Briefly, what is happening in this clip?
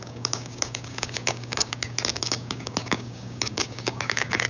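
Slime being squeezed and crushed in a plastic tub held close to the microphone.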